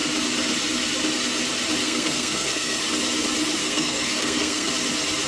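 Bandsaw running and cutting lengthwise through a wooden board: a steady, even machine noise with a constant low hum underneath.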